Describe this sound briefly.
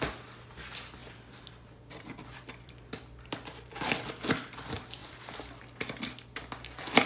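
A cardboard shipping box being handled and opened by hand: irregular rustling, tearing and tapping of cardboard and tape.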